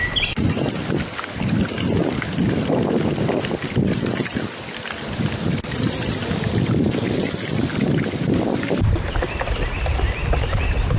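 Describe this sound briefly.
Birds chirping by a pond over low, steady outdoor noise.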